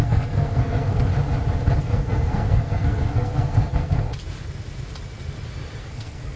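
Romantical wood stove burning hard: a steady low rumble of fire and draft in the firebox, dropping to a quieter rumble about four seconds in.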